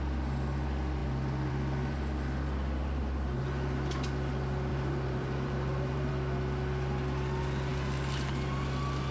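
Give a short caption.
John Deere 60G compact excavator's diesel engine running steadily under load.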